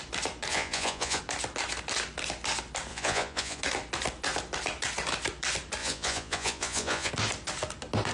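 Deck of tarot cards being shuffled by hand: a rapid, uneven run of crisp clicks and flicks as the cards slap against each other.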